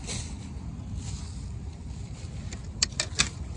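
Steady wind rumble on the microphone, with three sharp clicks close together about three seconds in: a hand rake's metal tines knocking against frozen beach sand and stones.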